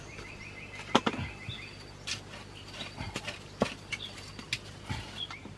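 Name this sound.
wood handling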